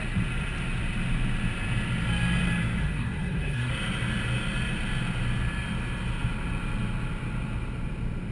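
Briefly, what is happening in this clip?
Steady engine and road rumble inside a car's cabin as it drives slowly in traffic.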